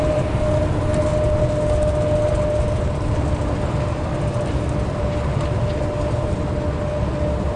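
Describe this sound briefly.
Inside a highway bus cruising on an expressway: a steady low rumble from the engine and road, with a steady whine held over it.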